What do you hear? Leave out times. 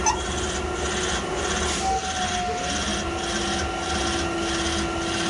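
CNC vertical mill drilling a hole into solid brass bar with a large twist drill.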